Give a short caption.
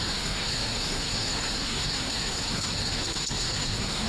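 Steady high-pitched chorus of insects in the background.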